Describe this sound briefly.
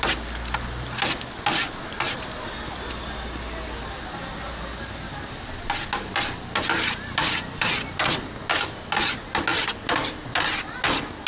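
Metal spatula rapidly chopping and scraping shawarma chicken and cabbage on a flat steel griddle.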